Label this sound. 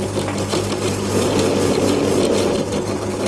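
drill press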